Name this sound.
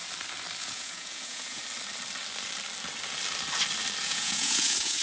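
griddle sizzle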